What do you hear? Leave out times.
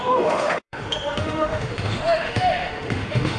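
Basketball game in a gym hall: a ball bouncing on the hardwood floor and players' voices calling out.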